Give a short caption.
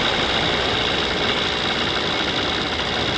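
Paramotor engine and propeller running in flight.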